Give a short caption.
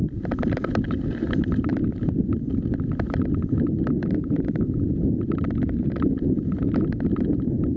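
Mountain bike rolling fast down a loose gravel track: a steady low rumble of tyres on stones and wind on the camera microphone, with frequent sharp clicks and rattles as the bike jolts over the rocks.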